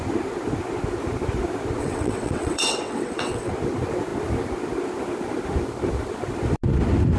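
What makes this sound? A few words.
glass bowls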